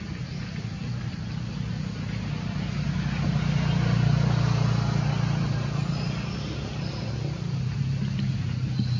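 Low engine rumble of a passing motor vehicle, swelling to its loudest about halfway through and then fading.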